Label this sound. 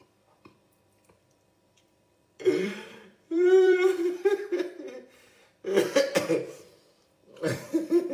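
laughter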